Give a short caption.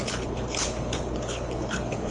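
Close-up eating sounds from a mouthful of fried chicken: chewing with irregular wet clicks and lip smacks.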